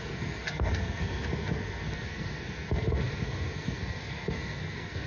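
Aerial firework shells bursting in a string of irregular booms. The sharpest comes about half a second in, two follow close together around two and a half seconds in, and more come at uneven gaps after that, over a low steady rumble.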